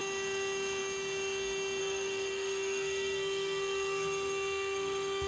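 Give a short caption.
Uproot Clean pet grooming vacuum and its hose-connected electric hair trimmer running as the trimmer works through a dog's coat: a steady hum that holds one pitch.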